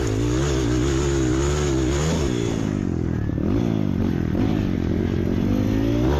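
Motocross dirt bike engine at full race effort, heard up close from on the bike. The revs climb for about three seconds, drop sharply, rise and fall in short bursts, then climb again near the end.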